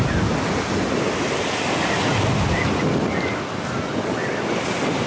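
Strong wind buffeting the microphone over the wash of choppy sea waves, a steady rushing noise.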